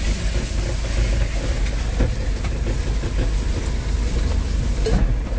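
Small truck being driven, heard from inside the cab: a steady low engine and road rumble.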